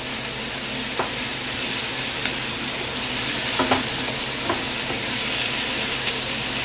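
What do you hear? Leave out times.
Chopped vegetables sizzling as they stir-fry in a frying pan, with a steady hiss. A wooden spatula taps and scrapes against the pan now and then, with a few sharper knocks scattered throughout.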